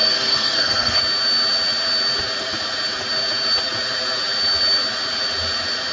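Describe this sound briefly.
A benchtop thickness planer runs with its motor pitch dipping and recovering as curly maple feeds through.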